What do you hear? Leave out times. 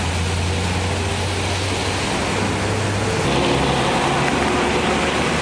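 Road traffic driving through flood water: engines of trucks and cars running low and steady over a continuous wash of water and tyre noise.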